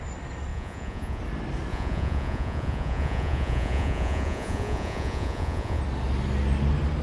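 A steady, deep rumbling noise with a hiss over it. It fades in and grows a little louder, with a few faint high chirps on top.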